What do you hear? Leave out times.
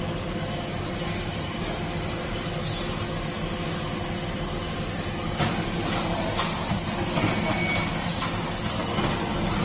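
Office laser printer running: a steady hum.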